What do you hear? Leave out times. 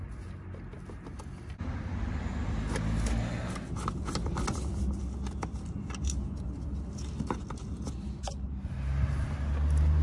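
A BMW 335d's plastic engine-fan shroud being worked loose and pulled out by hand, giving many scattered clicks and knocks of plastic and tools.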